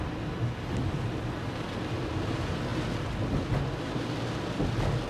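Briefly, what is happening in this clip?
Heavy typhoon rain on a car's windscreen and body over the steady low hum of the engine and tyres, heard inside the cabin.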